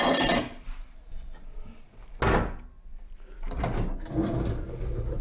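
Kitchen handling noises: a sharp clatter at the start, another knock about two seconds in, then a cupboard drawer being pulled open with a rattle.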